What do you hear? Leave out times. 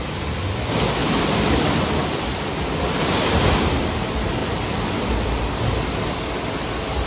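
Istobal M'Start rollover car wash during its brush wash.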